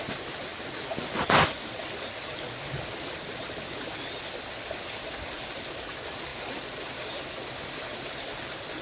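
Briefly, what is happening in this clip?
Shallow creek water running and trickling steadily.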